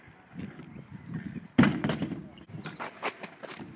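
Stunt scooter wheels rolling over a wooden skatepark ramp, with one sharp clack of the scooter striking the ramp a little under two seconds in and smaller knocks after it.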